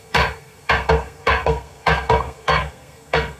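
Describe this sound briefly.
Wooden rolling pin and round chapati rolling board knocking as wheat-flour dough is rolled out thin.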